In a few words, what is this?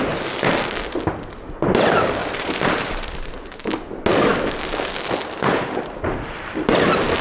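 fireworks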